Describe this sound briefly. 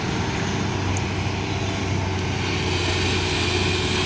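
Steady diesel drone of an excavator at work beside an idling dump truck. Several sharp bangs and rushes of soil and rock come as buckets are dumped into the truck's steel tipper bed.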